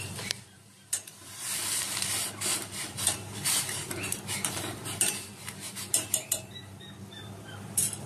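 A long utensil stirring boiling pasta in a stainless steel pot, with repeated irregular knocks and clinks against the pot's side over the bubbling water. A steady low hum runs underneath, and it goes briefly quieter about half a second in.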